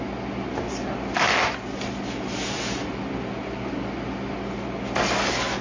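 Handling noises from cake-carving tools on a wooden cake board. There is a sharp knock about one and a half seconds in, then short scraping sounds a second later and again near the end, over a steady low hum.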